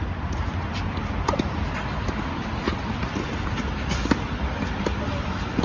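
Tennis ball struck by racquets and bouncing on the court during a rally: scattered sharp pocks, the loudest about four seconds in, over a steady low background noise.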